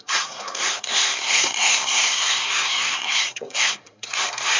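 Fishing reel's ratchet clicker buzzing as a fish pulls line off on a run after taking the bait. It is a continuous rasping buzz that stops briefly near the end and then starts again.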